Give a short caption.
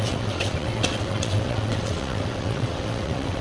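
Bus running, heard from inside the cabin.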